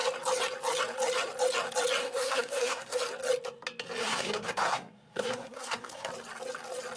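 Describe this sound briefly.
A metal utensil scraping rapidly around the bottom of a cast-iron camp oven, stirring flour-and-water paste into the pan juices to make gravy.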